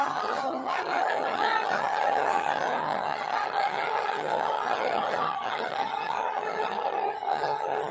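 A large crowd of people all talking at once: a loud, continuous hubbub of many overlapping voices in which no single speaker stands out.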